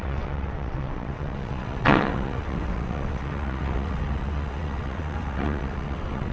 Tsentralnyy rayon, Woronesch, Oblast Woronesch, Russland - Ul. Shishkowa in the morning
recorded from a panel flat, 2nd floor, massive construcion going on opposite of streen. Olympus Recorder
Voronezh, Voronezh Oblast, Russia